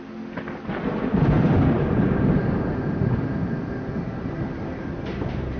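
A long roll of thunder that swells about a second in and slowly dies away, over a steady hiss of rain.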